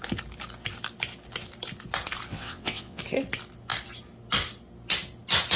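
Metal fork mashing ripe bananas in a bowl, its tines clicking and scraping against the bowl in quick, rapid strokes, then slower and louder taps in the last couple of seconds.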